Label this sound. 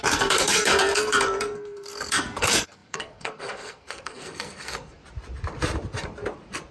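cordless drill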